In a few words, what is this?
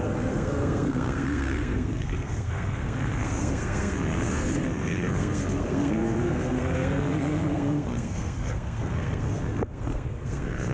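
motorcycle engine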